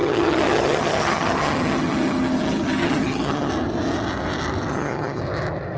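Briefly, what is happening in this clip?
F-16 fighter jet making a low, very loud pass.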